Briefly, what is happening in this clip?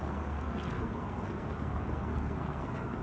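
Steady outdoor harbour ambience: a soft, even wash of water and wind noise.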